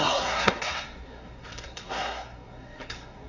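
Tools and sandpaper clattering onto a workbench with a few sharp knocks in the first second, then a man's heavy breaths and sighs, several short puffs of breath.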